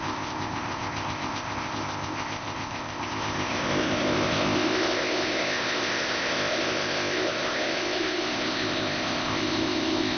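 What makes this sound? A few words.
lawnmower engine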